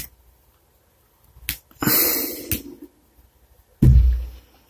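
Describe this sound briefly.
Handling noise as a USB cable and a plastic phone charger are picked up and handled on a table.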